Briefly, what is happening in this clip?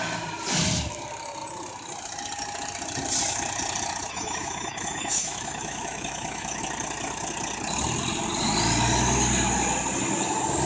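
Fire engine's diesel engine running as the truck drives slowly up the street, growing steadily louder as it comes closer.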